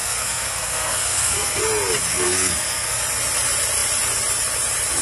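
Chicken curry sizzling in a black iron kadai over an ember fire, a steady hiss as a metal ladle stirs it. A short wavering pitched call sounds in the background about one and a half seconds in.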